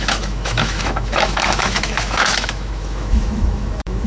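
Quick, irregular run of light clicks, like typing on a computer keyboard, for about two and a half seconds, then a few soft low knocks near the end.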